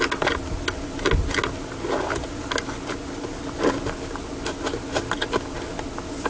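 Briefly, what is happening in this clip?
Irregular small clicks and scrapes of a mounting screw being turned in by hand through the stamped steel frame of a 5-inch Peerless woofer into its enclosure.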